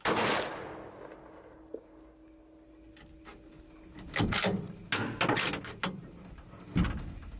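Two rifle shots at a feral hog about six and a half seconds apart, the first the louder with a long echoing decay. Between them comes a quick run of sharp clicks and knocks.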